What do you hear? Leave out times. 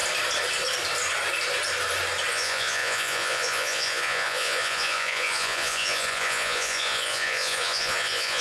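Steady noise of running, splashing water with many small drip-like ticks throughout.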